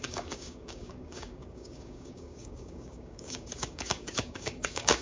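Tarot deck being shuffled by hand: a soft, irregular patter of cards flicking and slapping against each other, with one louder snap near the end.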